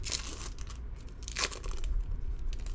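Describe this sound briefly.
Foil wrapper of a baseball card pack crinkling and being torn open by hand.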